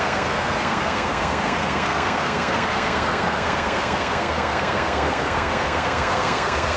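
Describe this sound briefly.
Creek water rushing and splashing steadily close to the microphone.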